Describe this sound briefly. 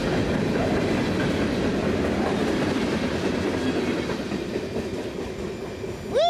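Freight cars of a mixed freight train rolling past close by: a steady, loud rumble and clatter of steel wheels on the rails.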